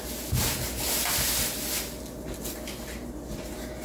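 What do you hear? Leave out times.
Someone moving about and handling things.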